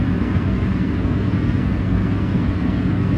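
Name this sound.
background rumble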